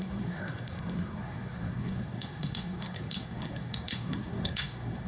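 Wire whisk stirring milk in a saucepan, its wires clicking against the pan: faint irregular ticks, then several sharper clicks in the second half, over a faint steady low hum.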